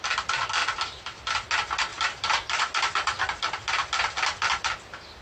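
A stirring stick clicking rapidly against the side of a cup while mixing white acrylic pouring paint, about five light clicks a second, fading near the end.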